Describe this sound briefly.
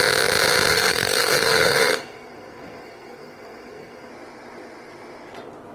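MIG welding arc from a synergic inverter welder feeding 1 mm steel wire under mixed shielding gas, laying a fillet weld on 5 mm steel plate.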